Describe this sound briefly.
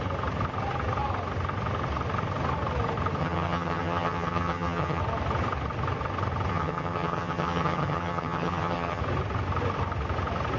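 Several antique farm tractor engines running steadily at low speed as a line of old tractors drives slowly past.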